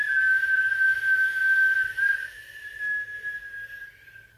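A person whistling one long, steady note on the breath through pursed lips, a whistled breath of a Sitali pranayama breathing exercise, with breath hiss around the tone. The pitch wavers slightly partway through, and the whistle fades out near the end.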